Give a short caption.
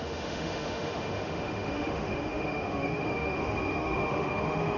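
Prague metro 81-71M train pulling out of the station.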